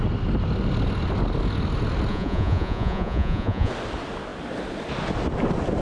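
Wind rushing over the microphone of a moving motorbike, with its engine running under it. About three and a half seconds in this gives way to a brighter hiss of churning whitewater.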